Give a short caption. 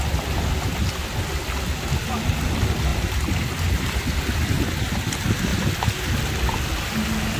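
Fountain and water channel running steadily, a continuous splashing hiss, with faint scattered clicks over it.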